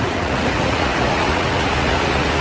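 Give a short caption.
Heavy rain falling, a dense steady hiss that holds at one level throughout.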